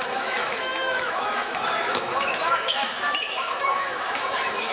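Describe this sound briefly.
Basketball bouncing on a hardwood gym floor during a game, with short sharp knocks scattered through, over the steady chatter and calls of spectators and players echoing in the gym.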